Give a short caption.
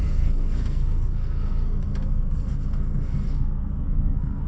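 DAF truck on the move: its diesel engine running steadily under a low rumble of road noise.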